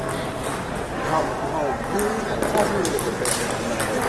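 Scattered sharp clicks of table tennis balls striking tables and paddles, with a cluster of them near the end, over steady chatter of voices.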